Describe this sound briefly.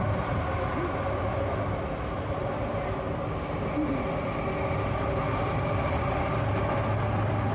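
Singapore MRT train running at speed on the underground Thomson-East Coast Line, heard from inside the carriage. There is a steady rumble of wheels on rail.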